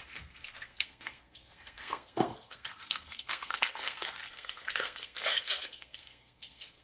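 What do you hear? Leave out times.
Boxes of instant pistachio pudding mix being opened, their packaging torn and crinkled in a run of irregular rustles and tears.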